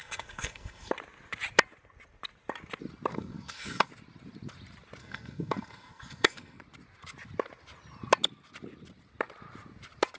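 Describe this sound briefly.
Tennis ball struck with a racket and bouncing on a hard court during a baseline rally: a steady run of sharp pops of ball on strings and bounces, with the player's footsteps on the court between them.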